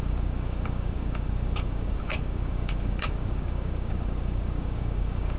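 Small Phillips screwdriver working screws out of a laptop's base: faint scattered ticks and three sharper clicks around the middle, over a steady low hum.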